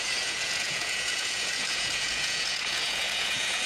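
Toy train running along its track: a steady whirring with a few faint clicks.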